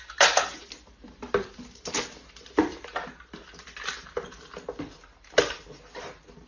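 Packing tape pulled off a handheld tape dispenser and pressed onto a cardboard box: a string of short, irregular rips, with the cardboard rustling and knocking between them.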